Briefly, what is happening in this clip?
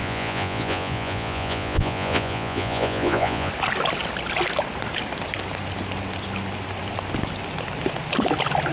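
Heavy rain pattering on a tarp, a dense patter of many separate drop hits.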